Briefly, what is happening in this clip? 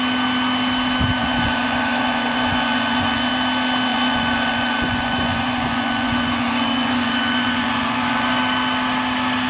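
Radio-controlled scale MD900 model helicopter hovering, its rotor spinning at about 1300 rpm head speed: a steady hum with a constant high-pitched whine over it.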